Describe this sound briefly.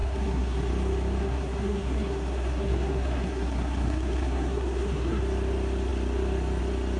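Big Red XP portable band sawmill running steadily, its engine driving the band blade through an oak log in one continuous cut.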